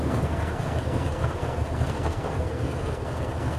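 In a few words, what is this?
diesel locomotive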